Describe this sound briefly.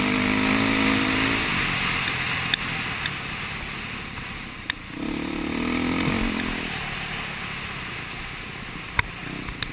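KTM dirt bike engine revving up in about four surges under acceleration, easing off between them, with a few sharp clacks.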